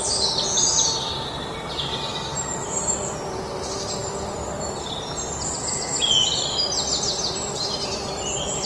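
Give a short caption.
Small birds chirping and trilling over and over, high-pitched and fairly faint, over a steady low background hum.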